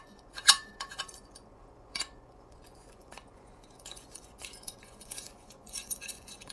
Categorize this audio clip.
Sound effects > Objects / House appliances